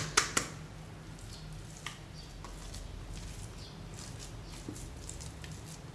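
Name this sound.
slime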